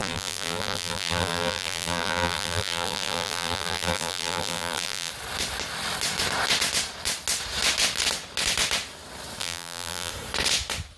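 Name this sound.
firecrackers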